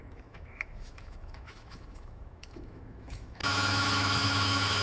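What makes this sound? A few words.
rotary tool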